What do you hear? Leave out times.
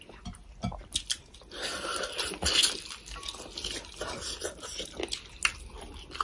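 Close-up mukbang eating sounds: two people chewing, smacking their lips and biting into food as they eat chicken curry and rice by hand, with many short sharp clicks and crunches scattered throughout.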